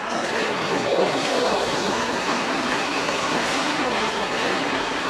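Diesel train running through the station, a steady noise of wheels on the rails and pointwork that steps up in loudness shortly after the start.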